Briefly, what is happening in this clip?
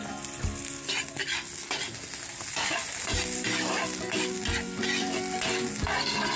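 Garlic sizzling in oil in a metal wok over a wood fire while a metal spatula stirs it, with repeated scrapes and clinks of the spatula against the pan.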